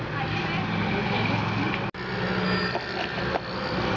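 Handling noise of a cardboard box and microphone cable being unpacked, over indistinct background voices. The sound drops out for an instant about halfway through.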